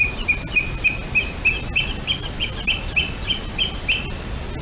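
Booted eagle calling: a rapid run of about fourteen short, high notes, a little over three a second, rising slightly in pitch and stopping about four seconds in.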